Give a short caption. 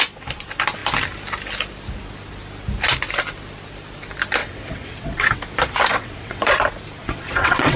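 Craft supplies handled on a tabletop: scattered light clicks and knocks.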